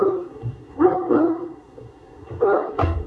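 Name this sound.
dog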